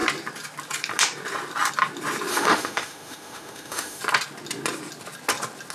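Sheet of paper being handled, rustling softly with a few sharp crinkles; the loudest crackle comes about two and a half seconds in.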